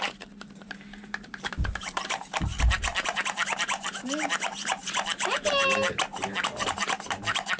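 Rapid rasping, scraping strokes of something being rubbed by hand, with two low thumps about one and a half and two and a half seconds in and a short high squeak about five and a half seconds in.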